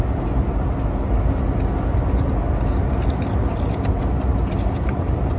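Steady low rumble inside a car's cabin, with faint scattered clicks and small handling noises as the eater chews and picks at food in a container.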